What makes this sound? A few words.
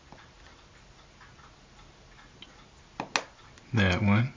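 chisel blade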